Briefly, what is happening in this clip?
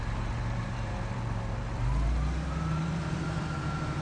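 John Deere 8530 tractor's six-cylinder diesel idling steadily.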